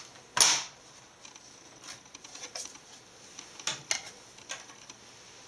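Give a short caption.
Irregular clicks, taps and small knocks of a screwdriver working screws out of an all-in-one computer's metal chassis and of its plastic bottom panel being handled and lifted off.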